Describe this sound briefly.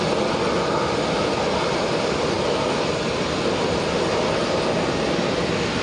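Twin jet engines of an Airbus A319 at taxi power: a steady jet roar with a high whine running through it.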